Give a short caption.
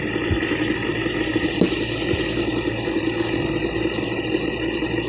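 Fidget spinner whirring steadily as it spins on its bearing, lying flat on a hard surface.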